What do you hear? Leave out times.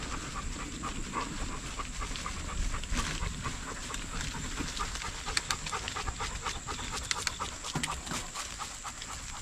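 A dog panting hard while running, over the rumble and scattered crackling of bicycle tyres rolling along a dirt trail, with a steady high-pitched tone underneath.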